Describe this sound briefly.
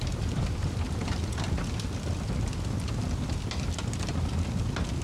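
Fireplace fire crackling: a steady low rumble of burning with irregular sharp pops and snaps scattered throughout.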